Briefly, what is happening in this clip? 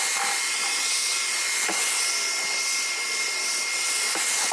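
Handheld electric heat gun running steadily: a fan whine with a hiss of hot air, playing along the edge of a headlight to soften the silicone sealant that holds the lens on. A few light knocks.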